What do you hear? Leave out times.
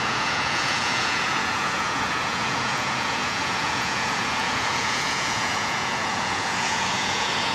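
Delta CRJ-900's twin rear-mounted turbofan engines running at taxi power: a steady jet whine over a rushing roar, its pitch shifting a few times as the jet taxis past and turns.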